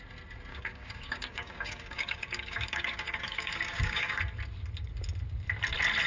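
Garden hose spraying water, a rushing hiss that builds from about halfway through and is loudest near the end, with handling noise and a knock on the body-worn cameras.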